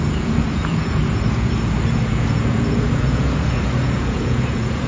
Riverside Park, Birds singing
Zoom H4n +Rode NT4